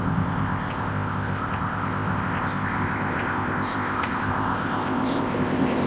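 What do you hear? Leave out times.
A city transit vehicle running with a steady low hum, growing gradually louder as it approaches.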